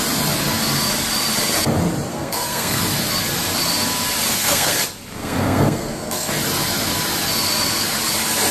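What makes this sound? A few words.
carpet extractor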